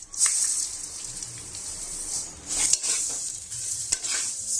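Split moong dal poured into hot ghee in a metal kadai, setting off a steady high sizzle. A metal spatula stirs and scrapes the frying dal, with a few sharp strokes through the middle and near the end.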